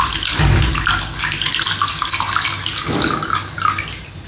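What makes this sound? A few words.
water splashing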